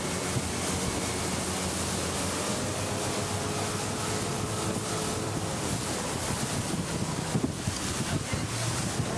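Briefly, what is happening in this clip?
Towing motorboat's engine running at speed, with the rush of the wake and wind buffeting the microphone.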